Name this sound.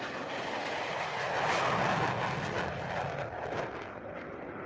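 jet engine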